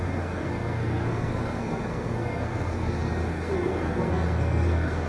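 Steady low hum of an empty indoor hall's room ambience, with faint distant voices.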